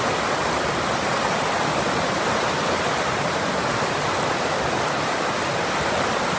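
Steady rushing of river water pouring over rocks in a shallow riffle of the South Branch of the Potomac River, an even hiss with no breaks.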